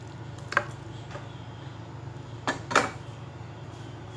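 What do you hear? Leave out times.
Pasta being stirred and tossed in a creamy sauce in a metal pot with a spatula: soft wet stirring.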